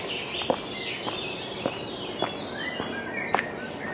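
Footsteps at a walking pace, with several songbirds singing and chirping in short gliding phrases.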